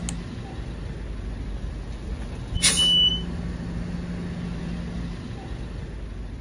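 Steady low rumble of a vehicle engine, with a short loud burst of hissing and a brief high beep a little over two and a half seconds in.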